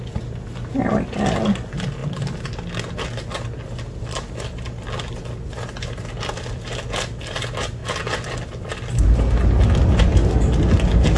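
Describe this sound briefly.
Plastic ground-beef tube wrapper and thin plastic gloves crinkling faintly as the raw meat is squeezed out of the package.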